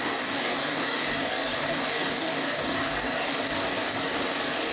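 Film projector running steadily, its motor and film mechanism making an even mechanical whirr over a constant low hum.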